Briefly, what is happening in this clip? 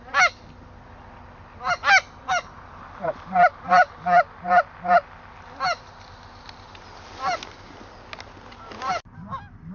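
Canada geese honking: many short honks and clucks.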